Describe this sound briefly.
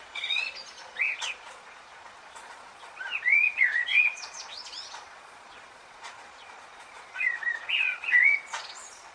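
A songbird singing.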